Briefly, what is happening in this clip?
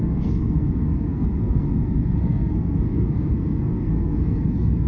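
Steady low roar of an airliner's engines and rushing air heard inside the passenger cabin on the descent to landing, with a faint steady tone above it.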